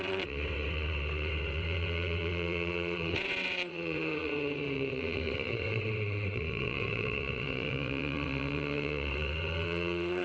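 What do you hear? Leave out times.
YCF 125cc four-stroke single-cylinder pit bike engine heard from on board while lapping a circuit. It revs up and falls back again and again as the rider accelerates, shifts and brakes, with a steady hiss under it.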